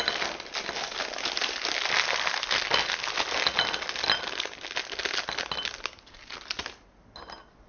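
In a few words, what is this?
snack packet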